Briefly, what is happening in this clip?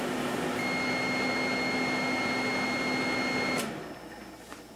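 A 1978 GE Dual Wave microwave oven runs with a steady hum.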